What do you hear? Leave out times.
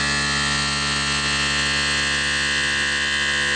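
Tormach CNC mill cutting aluminium plate with a 3/4-inch Shearhog cutter on an adaptive toolpath at 4,000 RPM: a loud, steady machining hum of many tones over a high hiss.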